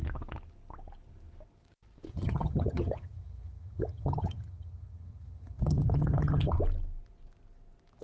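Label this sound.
water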